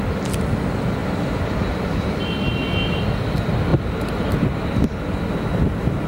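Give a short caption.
Steady low outdoor rumble.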